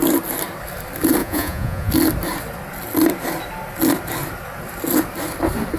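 Kitchen knife chopping through a bundle of tender water spinach (kalmi saag) stems and leaves on a cutting board: short crisp cuts roughly once a second, some in quick pairs.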